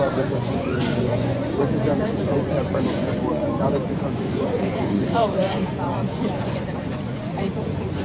Square du Vert-Galant, Place du Pont Neuf, Paris, Frankrijk - Conversations in the park
General atmosphere and conversations in a very crowded Square Du Vert - Galant, a tiny park on the very edge of Île de la Cité in Parijs.
Place du Pont Neuf, Paris, France, 1 June 2019, 17:30